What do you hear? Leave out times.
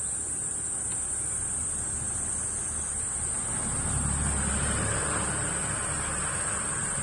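A steady, high-pitched insect chorus buzzing without a break.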